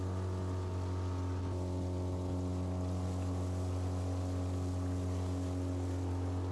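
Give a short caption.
Suzuki DF20 four-stroke outboard motor running at a steady, unchanging speed, pushing the boat along.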